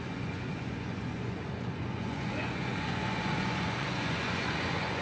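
A pickup truck's engine idling steadily, a little louder in the second half.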